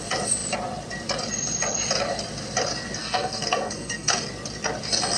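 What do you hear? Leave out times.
Volcano show eruption effects: a dense, crackling, clattering noise over a steady low hum, as fireballs flare.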